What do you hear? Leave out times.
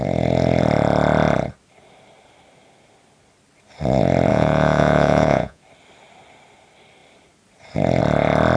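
A person snoring.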